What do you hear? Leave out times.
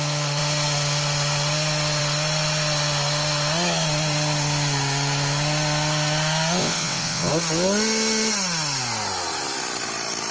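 Jonsered 2054 two-stroke chainsaw cutting through a dry, hard ash log at full throttle, its engine pitch steady under load.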